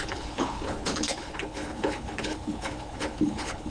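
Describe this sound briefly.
Hose fittings being handled and screwed onto the brass service valves of a tankless water heater: irregular clicks, taps and scraping of metal fittings and rubber hose.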